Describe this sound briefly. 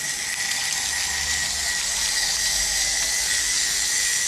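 Märklin H0 NOHAB model diesel locomotive and its train running on metal M-track close by: a steady high motor whine over the rattle and hiss of wheels on the track.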